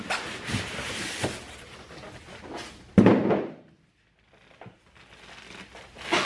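Large cardboard shipping box being handled and rummaged in: rustling and scraping of cardboard with small knocks, and one loud thump about three seconds in.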